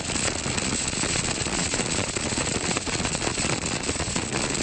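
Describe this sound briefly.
Onboard sound of a Caterham Roadsport race car at racing speed: its engine running hard, mixed with steady wind buffeting on the open car's microphone.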